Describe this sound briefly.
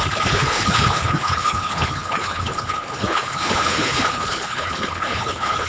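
Seawater lapping and sloshing against a concrete seawall, with a thin steady high whine running underneath.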